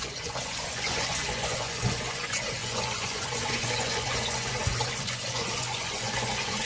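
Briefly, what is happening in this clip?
Kitchen tap running into a stainless steel bowl of water while hands swish and rub sliced salted cucumber pickles, rinsing the salt out of them.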